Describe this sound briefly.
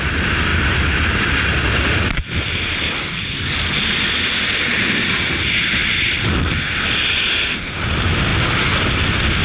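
Loud, steady rush of wind and the propeller engine of a small single-engine plane with its door open in flight. Later this gives way to freefall wind rushing over the microphone after the jump.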